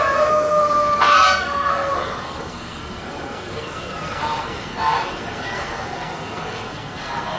Kansas State Fairgrounds, E 20th Ave, Hutchinson, KS, USA - Southeast Corner, Poultry Building
A Chinese Light Goose (Champion) and a medium Old Buff Gander (Champion) talk. Other poultry are heard in the background. Stereo mics (Audiotalaia-Primo ECM 172), recorded via Olympus LS-10.